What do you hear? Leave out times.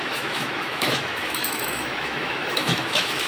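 A handful of short clicks and knocks from the plastic cabinet and fittings of a Kutchina RO water purifier being handled during assembly, scattered over a steady hiss.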